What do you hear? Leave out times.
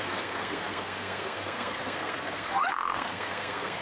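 A loud steady rushing noise with many short, high calls of gulls and ducks over it.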